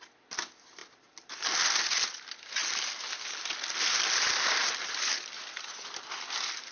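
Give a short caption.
A cardboard shipping box being opened and handled: scattered light knocks and scrapes.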